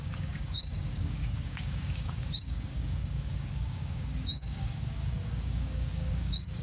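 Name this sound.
bird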